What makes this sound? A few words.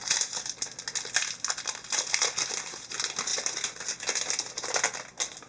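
card pack wrapper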